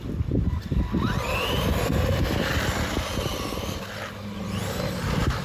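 Small electric RC truck running over rough ground: its brushless motor whines and rises in pitch as it speeds up, over a run of knocks and clatter from the wheels and chassis. A single sharp knock comes near the end.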